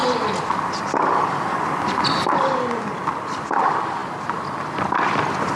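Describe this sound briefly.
Tennis rally on a hard court.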